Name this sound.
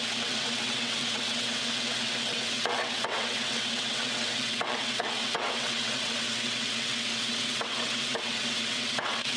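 frying chicken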